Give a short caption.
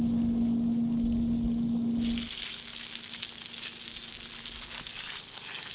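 Pressure washer running with a steady hum while its jet sprays a freshly cut concrete slab.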